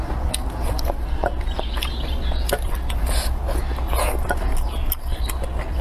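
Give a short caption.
Close-up eating sounds of a person chewing food, with many irregular short mouth clicks and smacks, over a steady low hum.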